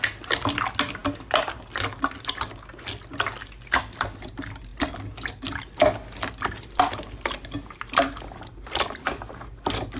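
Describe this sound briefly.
Hands squeezing and kneading wet slime in a glass bowl: a dense run of wet squelches, pops and clicks.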